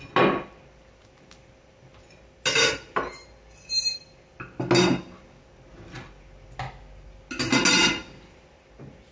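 A ceramic plate knocking and scraping on a kitchen counter as a burger is handled on it: about eight short separate clatters with quiet between, one with a brief ring, the loudest near the end.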